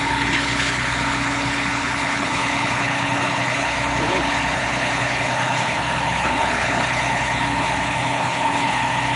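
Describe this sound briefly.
Grapple trucks' engines running steadily to power their hydraulic booms, a constant hum with a steady whine.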